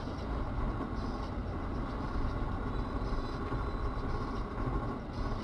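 Steady rumble of a moving vehicle with road noise, with a faint steady whine through the middle.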